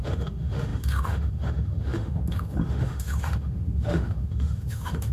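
A person biting and chewing hard freezer frost close to the microphone: irregular crispy crunches, about two a second.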